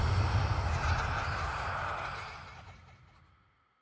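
A deep rumbling drone with a hissing layer over it, holding steady and then fading out over the last second and a half.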